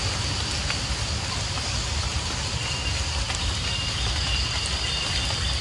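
Forest ambience: a steady high insect drone, joined by a second, slightly lower insect tone about halfway through, over a low rumble. A short knock sounds just after the start.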